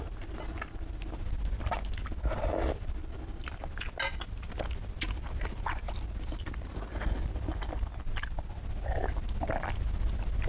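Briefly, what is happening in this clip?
Metal spoon clinking and scraping in a ceramic bowl as spicy soup broth is spooned up and slurped.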